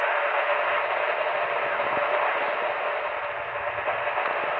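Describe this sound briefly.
Old-radio static.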